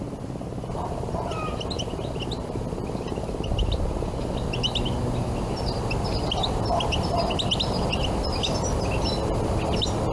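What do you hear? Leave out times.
European goldfinches calling.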